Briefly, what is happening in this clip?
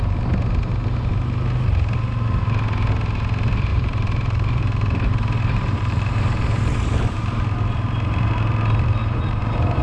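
Steady engine hum and road noise from a moving vehicle.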